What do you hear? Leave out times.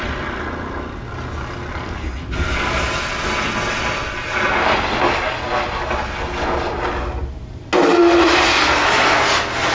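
Breathy, hissing air noise blown through trumpets whose bells are stuffed with flowers, mostly without a clear note.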